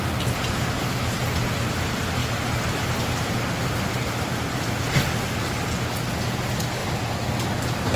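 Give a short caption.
Steady rain falling.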